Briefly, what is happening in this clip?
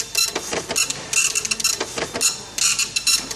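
Epson LQ-300 24-pin dot-matrix printer printing.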